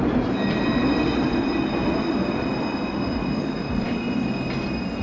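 Luas light-rail tram rolling past a platform: a steady rumble of wheels on rail with several high, steady whining tones over it.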